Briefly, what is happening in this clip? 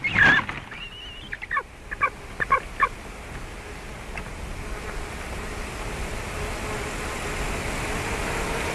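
Eagle calling: a quick run of about eight short, sharp yelps.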